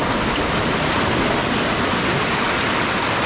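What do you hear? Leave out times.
Sea surf: waves washing in and breaking against shoreline rocks, a steady rush of water.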